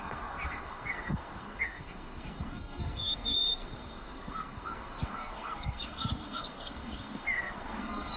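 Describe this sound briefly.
Wild songbirds chirping and singing, with short notes and quick trills scattered throughout.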